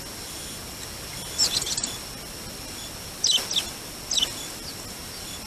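Small songbirds chirping: three short bursts of high, quickly falling chirps, the loudest about three seconds in.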